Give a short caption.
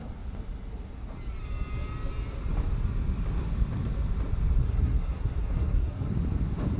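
Volvo excavator's diesel engine running steadily under load while its arm pulls down brick walls, with crunching, falling masonry.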